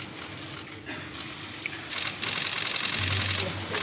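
A hushed chamber, then a little past halfway a rapid run of fine clicks lasting about a second and a half: camera shutters firing in burst.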